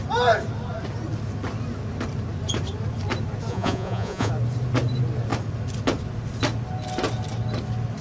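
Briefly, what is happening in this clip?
Outdoor ambience at a large standing crowd: a steady low rumble with scattered, irregular sharp clicks.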